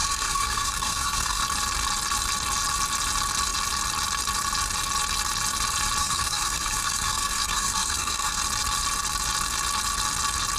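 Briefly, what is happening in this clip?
Vacuum pump running steadily while it draws down a vacuum chamber, heard from inside the chamber as an even, high hiss with a thin steady whine through it. Air is being pulled out of a jar of spiced olive oil, which bubbles as the pressure drops.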